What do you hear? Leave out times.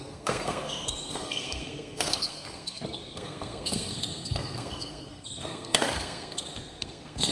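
Badminton rally.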